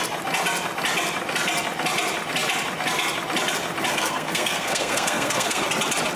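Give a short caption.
Vintage multi-cylinder stationary gas engine with large flywheels being started.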